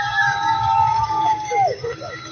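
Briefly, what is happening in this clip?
A horn blast.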